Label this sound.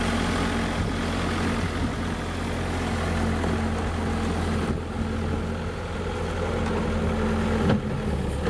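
skid steer engine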